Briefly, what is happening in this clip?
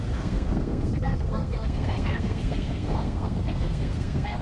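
Strong wind buffeting the microphone over the steady noise of heavy storm surf breaking on rocks, with faint voices talking now and then.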